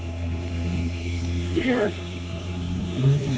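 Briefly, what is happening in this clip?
Two pickup trucks, a heavy-duty 2500 and a Ford Lariat, launching off the drag strip line and accelerating down the track.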